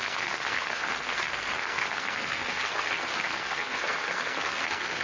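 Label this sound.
crowd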